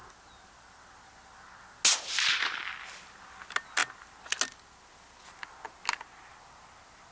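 A single suppressed rifle shot about one and a half seconds in, from a Savage LRPV bolt-action rifle in .204 Ruger, with a short trailing echo. It is followed by a run of sharp metallic clicks as the bolt is worked.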